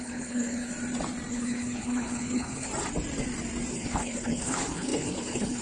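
Concrete mixer engine running steadily with a low hum, while wet concrete is spread on a roof slab. A few short scrapes and knocks from trowels and metal pans come through it.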